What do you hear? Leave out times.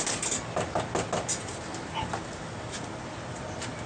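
Knuckles knocking on the door of a travel trailer.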